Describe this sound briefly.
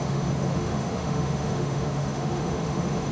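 Industrial 120 kg drum coffee roaster running at full capacity: a loud, steady machine drone with a constant low hum, mixed with the rushing rattle of freshly roasted beans pouring from the drum into the cooling tray and being turned by the stirring arms.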